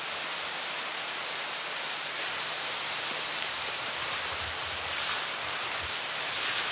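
Steady background hiss, with a few faint rustles in the second half.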